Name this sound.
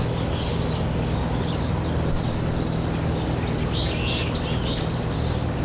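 bird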